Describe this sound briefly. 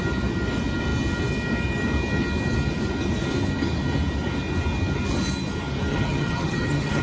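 Union Pacific freight train passing close by.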